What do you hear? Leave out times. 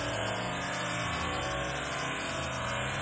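Small waterfall: a stream pouring over a rock ledge and splashing into a pool, a steady, unbroken rush of water.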